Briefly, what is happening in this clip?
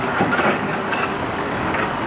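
Heavy diesel truck engines running under load with the rattling and clanking of a dump truck's steel tipper body as it is dragged out of a roadside ditch by a tow truck.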